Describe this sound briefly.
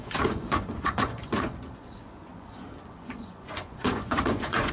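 A car radiator with plastic tanks and attached fan shrouds being worked loose and lifted out of the engine bay.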